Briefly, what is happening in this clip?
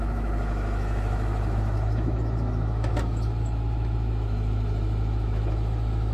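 Caterpillar 120B tracked excavator's diesel engine running steadily while the machine digs, its note shifting a little now and then.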